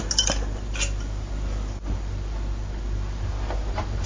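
A few light metallic clicks in the first second, steel-tip darts clinking against each other in the hand as they are gathered from the board, then faint room tone.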